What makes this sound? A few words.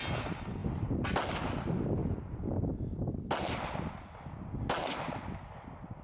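gunshot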